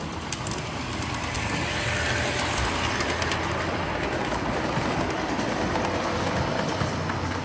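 G scale model train running past on brass track, its wheels rumbling and clicking on the rails. It grows louder as the locomotive and cars pass and fades as the last car pulls away.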